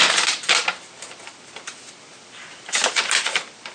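Sheets of paper rustling and crinkling as they are handled and laid flat on a table, twice: briefly at the start, and again about three seconds in.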